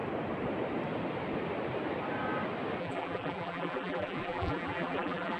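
Steady outdoor rushing noise with no distinct events, and a faint short tone about two seconds in.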